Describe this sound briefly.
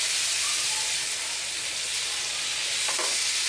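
Hot milk sizzling as it hits a hot flour-and-butter roux in a frying pan while a wooden spatula stirs it.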